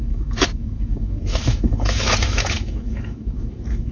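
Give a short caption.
A person biting into and chewing a meatball sub.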